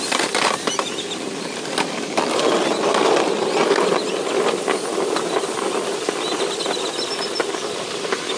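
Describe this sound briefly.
Hard small wheels of a children's ride-on toy and bicycles rolling on a paved path.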